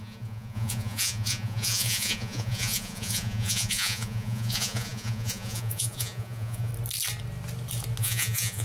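Masking tape being peeled off the metal mounting brackets of a tank coated in sticky underbody seal, in a series of short crackly rips, the loudest about six and a half seconds in. A steady low hum runs underneath.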